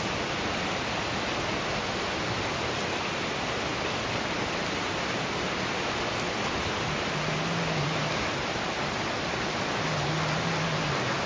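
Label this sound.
rain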